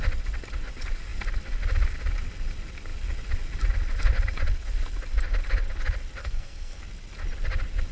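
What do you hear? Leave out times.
Mountain bike ridden fast over a stony trail, heard on a rider-mounted camera: a constant low wind-and-vibration rumble with irregular rattling clicks from the bike and the stones under the tyres.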